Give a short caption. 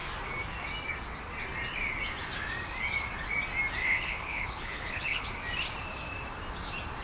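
Garden birds singing and chirping, many short calls overlapping almost without pause over a steady background hiss, louder in a few bursts.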